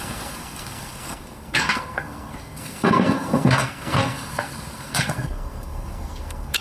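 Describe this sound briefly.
Basting food on a barbecue grill with barbecue sauce: a bowl and brush clinking and metal grill parts clattering.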